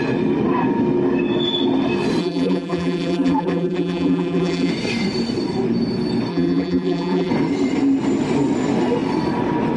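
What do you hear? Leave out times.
A Class 43 HST-powered test train runs past on curved track with a steady rumble of wheels.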